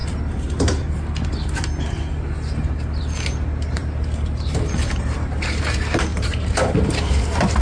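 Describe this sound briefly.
Footsteps walking through a fifth-wheel camper and down its entry steps: irregular knocks and thuds over a steady low hum.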